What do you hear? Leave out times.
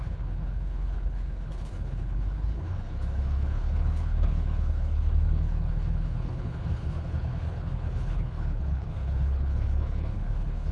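Wright StreetDeck double-decker bus heard from inside the upper deck: a deep engine drone under hard driving that swells and eases several times as the bus accelerates and backs off, with occasional light interior rattles.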